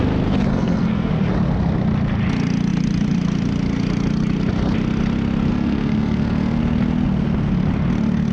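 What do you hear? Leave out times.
Briggs & Stratton LO206 single-cylinder four-stroke kart engine heard onboard at speed, its revs climbing steadily along each straight and dropping off sharply for the corners, several times over, with wind and road noise underneath.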